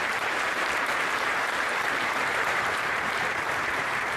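Audience applauding in a hall: dense, even clapping.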